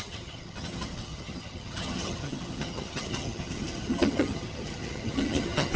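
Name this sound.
train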